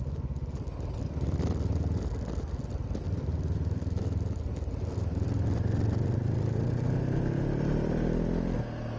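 Honda CB500X's parallel-twin engine, fitted with an aftermarket Staintune exhaust, pulling away under throttle. Its revs climb steadily over several seconds, then drop suddenly near the end.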